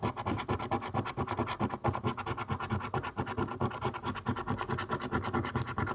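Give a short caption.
A coin scraping the latex coating off a scratchcard.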